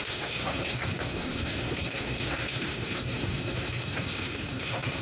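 A spatula stirring and scraping spice paste in hot oil and ghee in a metal kadai, with a steady sizzle and many quick clicks and scrapes against the pan. This is the paste being fried down (kosha), before the dal is added.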